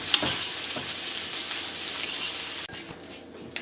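Shrimp sizzling in hot butter in a stainless steel frying pan, with a few light clicks of a utensil against the pan. The sizzle drops off sharply a little under three seconds in.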